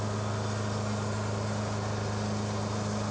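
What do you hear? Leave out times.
Wood-Mizer portable band sawmill running steadily as the band blade cuts into a large cherry log: the engine's hum with the blade's hiss in the wood.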